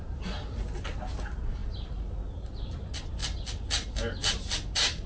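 Oil filter on a Mercury outboard being wrenched loose: a run of short squeaking, rasping strokes, about three a second, growing louder over the last two seconds.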